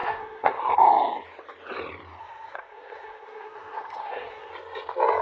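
A tiger vocalizing at close range with breathy, unpitched sounds, loudest about a second in and again near the end.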